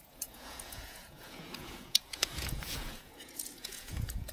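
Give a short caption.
Handling noise from a freshly landed fish and its lure.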